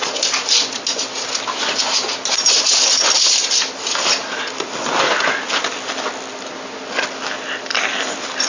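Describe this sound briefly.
Two Japanese Chins play-wrestling on a dog bed and blanket: rustling fabric and scrabbling paws in irregular short bursts.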